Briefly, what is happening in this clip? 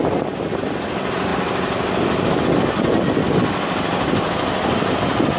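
A small engine running steadily, with outdoor background noise.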